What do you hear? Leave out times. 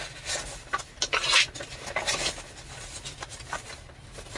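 Pages of a handmade paper junk journal being turned by hand: irregular paper rustling and flapping.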